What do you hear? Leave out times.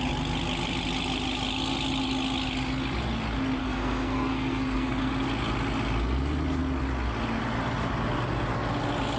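Dodge Hellcat's supercharged V8 idling, its note swelling a few times.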